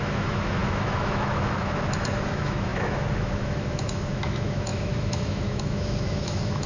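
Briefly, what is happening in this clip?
Computer mouse clicking, irregular single clicks and quick runs of two or three, over a steady low hum.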